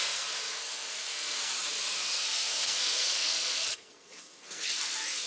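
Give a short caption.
Boiled eggs frying in hot oil in a wok.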